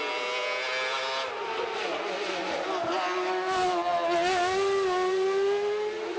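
Hillclimb race car engine at high revs under hard acceleration. The pitch climbs through each gear and drops back at gear changes, about one and a half seconds in and again near the end, and it grows louder toward the middle as the car comes closer.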